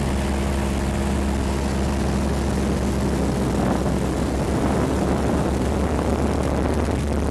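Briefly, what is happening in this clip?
Light propeller airplane's engine running steadily, heard from inside the cabin: a low engine hum under a broad rush of air noise.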